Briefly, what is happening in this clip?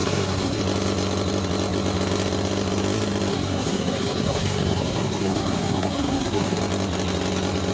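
ENJOMOR 10cc Whippet single-cylinder four-stroke flathead (side-valve) model engine, water-cooled and petrol-fuelled, running steadily at high speed, around 6000 rpm.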